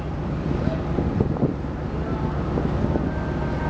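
Steady low rumble of a berthing ferry's engines under wind buffeting the microphone, with a few short knocks early on and a thin steady machinery whine that joins about two seconds in.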